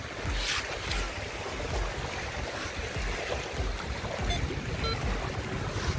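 Wind rumbling on the microphone over the wash of small waves, with two short rushing bursts about a second and a half and a second in.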